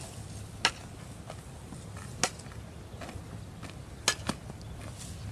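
Water buffalo calf grazing, tearing grass: a handful of sharp, separate snaps, two in quick succession a little after the midpoint.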